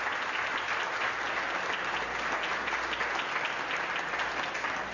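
A large seated audience applauding: steady, dense clapping from many hands.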